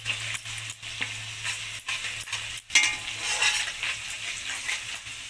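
Sliced onions, chilli and kala jeera (nigella seeds) sizzling as they fry in oil in a steel kadai, stirred so that the utensil scrapes and clicks against the pan.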